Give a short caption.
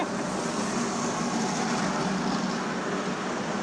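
Grain-handling machinery running, with grain pouring down a steel chute into a bucket elevator's boot.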